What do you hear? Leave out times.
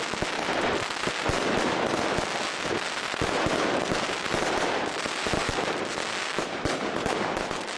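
A home-built compound of five Blackboxx fireworks batteries (two Boosterblume, two Schwarze Witwe and one Hypnotica) firing in a 360-degree fan.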